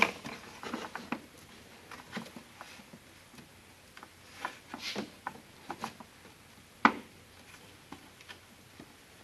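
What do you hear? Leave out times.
Hands working a new A/C evaporator temperature sensor back into its plastic housing among the engine-bay hoses and wiring. Irregular clicks, taps and rubbing of plastic parts.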